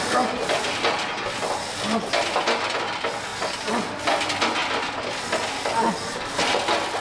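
A lifter's forceful breathing and short grunts, repeated with each rep, as he presses a plate-loaded Smith machine bar in a heavy set of seated shoulder presses.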